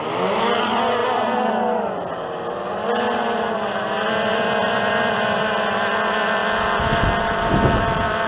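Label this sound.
drone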